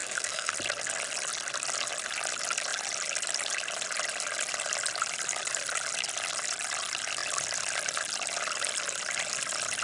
Soundscapes > Nature
Insane Pointy Marble stream
waterstream, trickle, river, drops, stream, water